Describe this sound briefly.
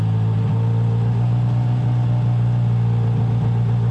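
Skoda Fabia R5 rally car's 1.6-litre turbocharged four-cylinder engine idling steadily.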